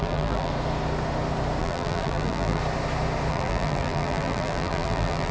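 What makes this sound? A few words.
motor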